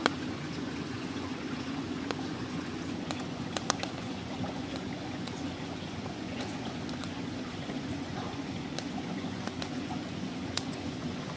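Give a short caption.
A forest stream running steadily, with scattered sharp clicks and crackles over it.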